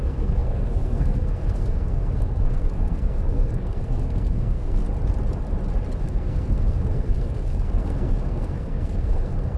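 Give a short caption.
Inside a car cruising on a wet dual carriageway: a steady low rumble of tyres on the wet road surface and the engine.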